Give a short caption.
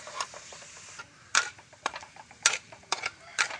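Metal spatula scraping and clinking against a stainless steel wok as small shrimps are stirred: sharp, irregular clinks.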